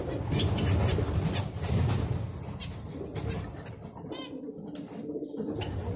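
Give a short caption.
Zebra finches calling with quick high chirps while they feed, over repeated low cooing of pigeons.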